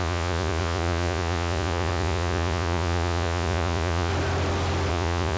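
Hot water and steam blowing out of a freshly drilled geothermal well at a drilling rig: a loud, steady rushing that overloads the recording, with a steady low hum underneath.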